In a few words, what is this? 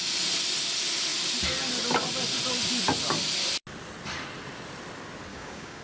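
steam locomotive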